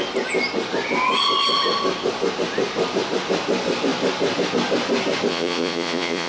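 Steam locomotive gives a short whistle about a second in, then works along with an even, quick chuffing exhaust, about five beats a second, growing louder as it approaches. Faint bird chirps in the background.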